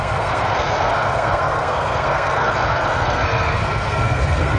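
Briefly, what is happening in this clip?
Embraer ERJ-190 regional jet's twin GE CF34-10E turbofans running as it moves along the runway.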